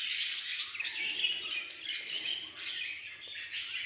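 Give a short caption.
Budgerigar chicks about 17 days old chirping and squawking in their nest box.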